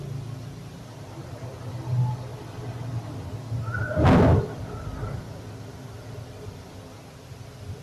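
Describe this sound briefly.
Low rumbling background noise from a phone voice recording in an empty building.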